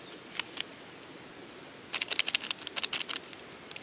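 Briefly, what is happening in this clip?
Paper towel being crumpled and handled, in irregular bursts of crinkling: a long stretch.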